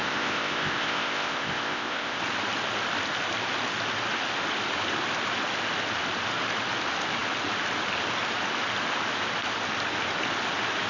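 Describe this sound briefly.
A rocky woodland stream running over stones: a steady, even rush of water.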